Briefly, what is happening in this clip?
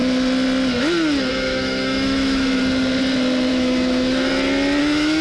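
Honda CBR600RR's inline-four engine running hard at high revs, heard from on the bike at race speed over a constant wind rush. The engine note rises and falls through the corners.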